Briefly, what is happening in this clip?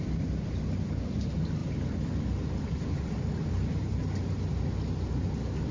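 Water cascading down through the fill of a 600-ton HVAC cooling tower and splashing into the basin below, a steady rain-like rush over a heavy low rumble.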